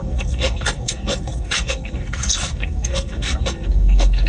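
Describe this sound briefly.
Close-miked eating of coleslaw: many small wet mouth clicks and crunches of chewing, mixed with light scrapes and taps of a fork in a foam cup.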